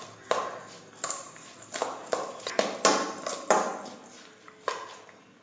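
Metal spoon knocking and scraping against a stainless steel bowl while chopped onions and green chillies are mixed. About nine sharp clinks come at an uneven pace, each ringing briefly.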